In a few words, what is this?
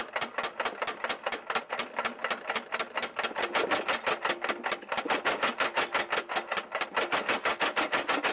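power hammer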